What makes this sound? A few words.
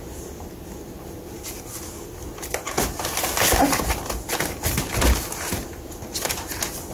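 newspaper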